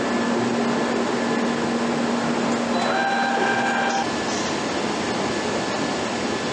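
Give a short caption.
Steady machinery and ventilation hum in an assembly workshop.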